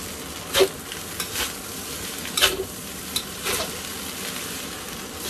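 Fried rice sizzling in a stainless steel wok while a metal spatula stirs and tosses it, with several sharp scrapes of the spatula against the pan at uneven intervals.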